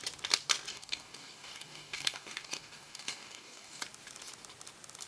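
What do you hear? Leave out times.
Folded origami paper crinkling and crackling as fingers pinch and shape it, in irregular sharp crackles that come in a few small clusters.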